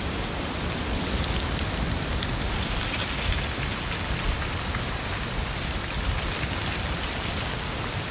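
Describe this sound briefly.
Wind blowing through autumn trees, dry leaves rustling in a steady hiss.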